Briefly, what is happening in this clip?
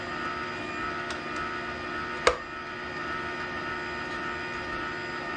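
Omega Cold Press 365 slow masticating juicer running steadily, its motor humming as lemon and apple pieces are fed through the chute.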